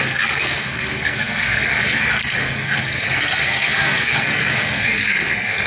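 Crawler earth-moving machinery working: a diesel engine running steadily under repeated high metallic squeals and scraping from the tracks and undercarriage, with a loud clatter right at the start.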